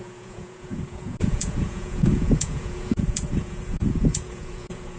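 Four sharp, faint plastic clicks, roughly a second apart, as a knock-off Lego-style minifigure is turned and handled in the fingers, over soft rustling of fingers on plastic.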